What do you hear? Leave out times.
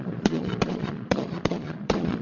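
Japanese matchlock guns (hinawajū) fired by a line of gunners in a ragged rolling volley.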